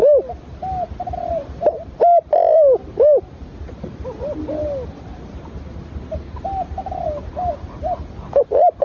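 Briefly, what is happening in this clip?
Spotted dove cooing over and over in dense runs of short, arching coos with brief gaps: the stuttering 'cà lăm' coo used as a decoy call to draw wild doves to a trap.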